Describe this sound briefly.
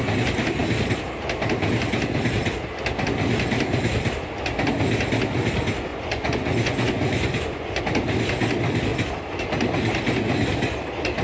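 Indian Railways passenger train passing: the locomotive horn sounds three blasts.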